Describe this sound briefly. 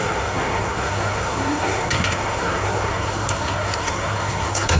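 Induction cooktop humming steadily under a frying pan, with faint sizzling and scattered light clicks and taps as an egg is cracked and spread over the frying dough.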